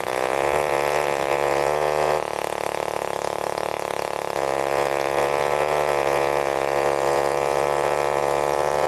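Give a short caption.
Danarm Tornado two-stroke chainsaw.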